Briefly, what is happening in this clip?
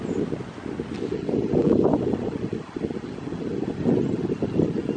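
Wind buffeting the microphone: a low, gusty rumble that rises and falls irregularly.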